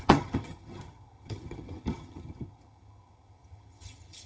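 Handling noise from the helmet's box being moved aside on a desk: a sharp knock about a third of a second in, then a few lighter knocks and rustles, fading to quiet.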